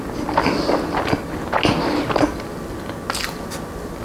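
Close-miked chewing of a mouthful of Nutella-spread toast: short wet mouth clicks and smacks, several in the first two and a half seconds, then fewer and quieter.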